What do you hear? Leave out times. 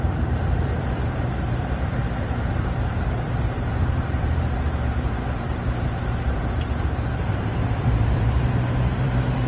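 Steady low rumble of idling engines and road traffic, with a hum that fits the fire engines standing by at the scene.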